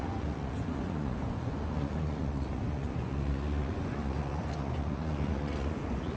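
Steady rumble of a car driving: engine and road noise, with a few faint ticks.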